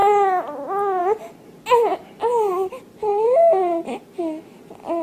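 Infant crying in a series of short wails, one after another with brief gaps for breath.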